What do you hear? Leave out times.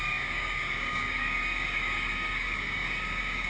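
Amphibious truck under way on water: a steady drone from the running vehicle with a constant high whine, and water washing along its hull.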